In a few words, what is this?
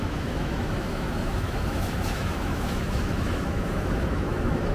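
traffic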